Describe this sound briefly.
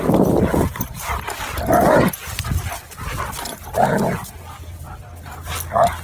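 A German Shepherd and a yellow Labrador growling and barking at each other while they play-fight.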